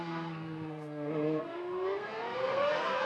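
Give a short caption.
Mercedes-powered Formula 1 car's V8 engine heard across the circuit.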